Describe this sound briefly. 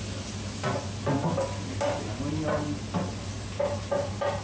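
Chopped onions sautéing in a large stainless steel stockpot, stirred with a metal spatula.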